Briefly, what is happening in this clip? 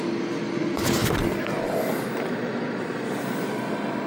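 Handling clicks and knocks from a handheld thermal camera multimeter being worked on.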